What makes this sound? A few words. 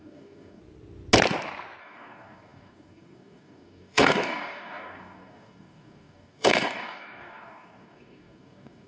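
pistol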